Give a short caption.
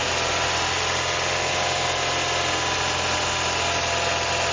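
Car engine running steadily, held at about 2500–3000 rpm for the unloaded charging-system test, where the alternator's output is checked with headlights and AC off.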